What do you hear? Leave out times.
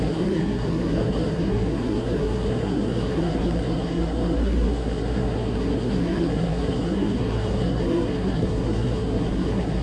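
Single-engine propeller airplane's engine running steadily under heavy wind rush during the landing approach.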